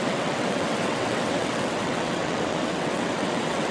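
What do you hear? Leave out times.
A flooded river pouring over a low mill dam: a steady rush of churning brown whitewater.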